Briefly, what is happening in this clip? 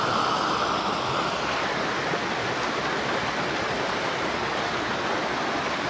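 Stream rapids.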